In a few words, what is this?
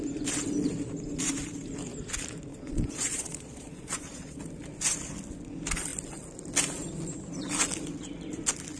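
footsteps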